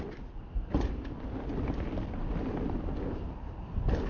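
Mountain bike riding down a dirt trail: a steady rush of wind on the rider's camera microphone with tyre and rattling noise, and sharp thumps from bumps at the start, about a second in and near the end.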